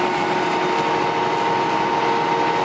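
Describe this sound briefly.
Cabin sound of an articulated city bus driving along: a steady engine drone under a higher whine that drifts slowly up and down in pitch with road speed, over road noise.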